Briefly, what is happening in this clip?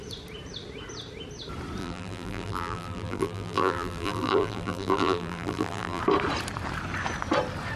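Thick mutton curry boiling hard in a pot and being stirred with a wooden spoon.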